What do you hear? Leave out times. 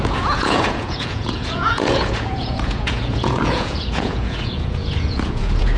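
Tennis rally.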